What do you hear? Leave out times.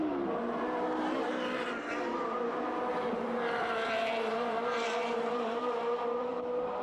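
Ferrari 360 Challenge race car's V8 engine running hard at speed.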